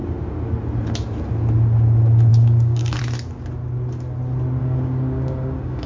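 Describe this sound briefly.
Opinel folding knife cutting through packing tape and cardboard on a parcel: a scatter of short scrapes and slices.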